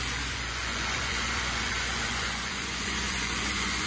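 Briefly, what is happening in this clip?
A steady machine hum under a constant hiss, with no clear strokes or rhythm.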